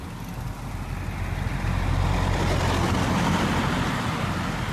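A car overtaking from behind, its engine and tyre noise swelling to a peak about three seconds in, then fading as it pulls ahead.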